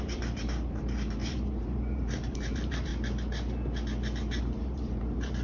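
Tip of a watercolor marker scratching across paper in quick short strokes, in bursts with brief pauses; the marker is running low on ink. A steady low hum sits underneath.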